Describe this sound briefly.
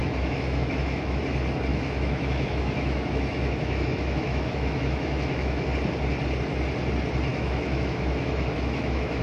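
A tug boat's diesel engine running steadily while it tows a loaded barge, a continuous deep throb with rushing noise over it, heard from the tug's aft deck.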